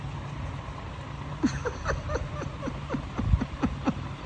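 Chow Chow puppy giving a run of short, falling whines and yips while play-biting a hand, starting a little under two seconds in.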